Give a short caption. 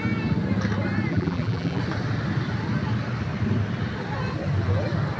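Motorcycles and scooters passing slowly in jammed traffic, their engines running steadily.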